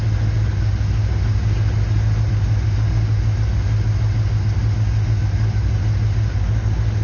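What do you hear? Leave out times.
Carbureted Chevrolet engine of a 1987 K10 pickup idling steadily after a head gasket replacement.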